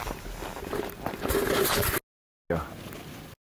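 Footsteps and the rustle of a hiker's gear on sandy ground, with a louder rush of noise about one and a half seconds in. The sound cuts off suddenly, returns briefly, and cuts off again.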